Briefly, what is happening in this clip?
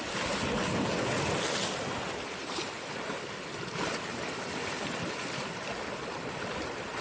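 Sea waves breaking and splashing against rocks.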